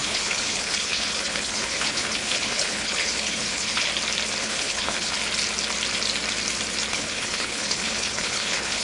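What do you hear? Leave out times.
Chicken breasts frying in olive oil and butter in a pan: a steady sizzle with fine, bubbly crackling.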